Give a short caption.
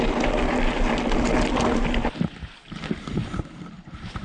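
Mountain bike riding over a rough trail.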